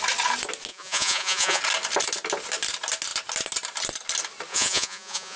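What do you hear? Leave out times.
Hand tools clicking and clinking on steel: water-pump pliers and a spanner working the nuts and bolts of a stainless steel knife-grinding jig as it is tightened together. Rapid, irregular small metallic clicks and knocks throughout.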